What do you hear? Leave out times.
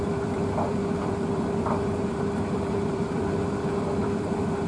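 Blomberg WNF9448 front-loading washing machine draining, its drain pump humming steadily under the noise of the drum turning the load to spread it for the spin. A bulky dog blanket is keeping the load from balancing.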